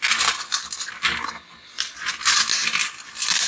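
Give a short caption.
Clicks, scrapes and clinks of hand tools on rusty sheet-metal parts of a portable heater being dismantled: pliers working a rusted rod, thin metal pans being handled, a screwdriver prying at a ceramic terminal block.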